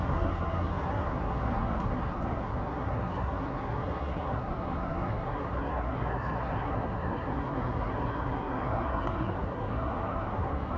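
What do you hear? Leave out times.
Continuous distant motorway traffic.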